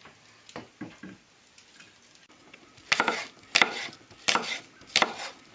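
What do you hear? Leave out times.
A knife chopping apple on a wooden cutting board.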